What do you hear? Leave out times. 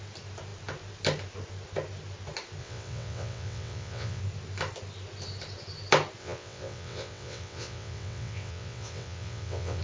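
Small Phillips screwdriver turning out the tiny screws that hold a Samsung Galaxy S1's plastic bezel: light, scattered clicks and ticks of metal on metal.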